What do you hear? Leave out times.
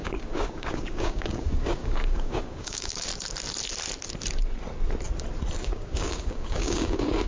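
Close-miked crunching and chewing of a Kinder Bueno bar, its crisp wafer crackling with each bite and chew.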